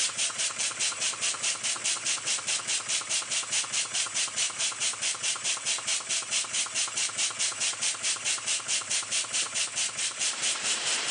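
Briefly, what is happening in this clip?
Circa-1896 model single-cylinder horizontal steam engine running smoothly with its adjustable bearings freshly tightened.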